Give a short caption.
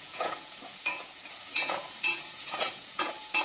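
Chopped lemongrass, chillies and garlic sizzling in an aluminium pot, with a steady frying hiss.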